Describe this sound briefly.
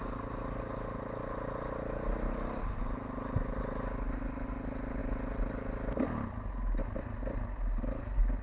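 Dirt bike engine running under a rider at low speed, its revs rising and falling with the throttle.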